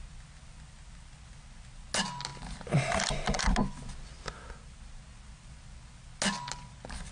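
Two shots from an Air Venturi Avenger .22 regulated PCP air rifle, each a single sharp crack with a short ring, about four seconds apart. After each shot comes a quick run of mechanical clicks as the side-lever action is cycled to chamber the next pellet.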